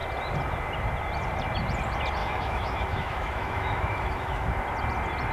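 Airbus A319 corporate jet's twin turbofan engines running at low taxi power, a steady rumble with a high whine that grows a little louder near the end. Small birds chirp over it.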